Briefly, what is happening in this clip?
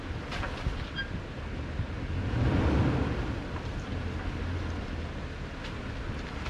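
A 2018 Toyota Tundra's V8 runs with a steady low drone as the truck creeps along a rough dirt trail. Rushing noise swells up several times, and there are a couple of sharp ticks.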